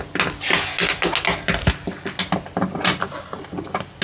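Plastic Littlest Pet Shop figurines tapping and clacking on a wooden desktop as they are moved along by hand. The clicks come in a quick, irregular run, with a short lull before a last few near the end.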